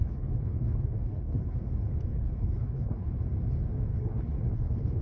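Steady, even rumble of an airliner cabin during descent, the engines and rushing air heard from a window seat.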